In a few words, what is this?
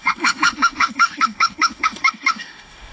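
goose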